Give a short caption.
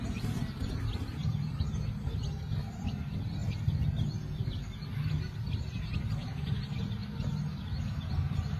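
Outdoor ambience: a steady low rumble with faint bird chirps now and then.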